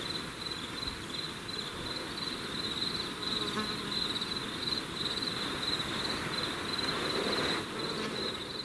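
An insect trilling steadily at a high pitch over faint forest background hiss, fading out near the end.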